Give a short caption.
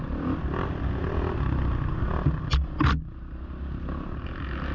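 Off-road dirt bike engines running and revving as the bikes climb a rough trail.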